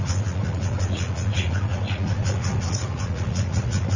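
A metal pen nib scratching across paper in quick, evenly repeated short hatching strokes, several a second, over a steady low hum.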